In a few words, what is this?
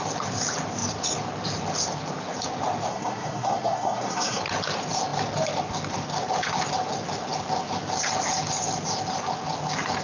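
key presses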